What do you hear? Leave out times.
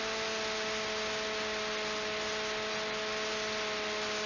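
RCTimer 5010 630KV brushless motor on a 4S LiPo turning the propeller of an FPV delta wing in flight: a steady whine with several overtones over a constant rush of airflow.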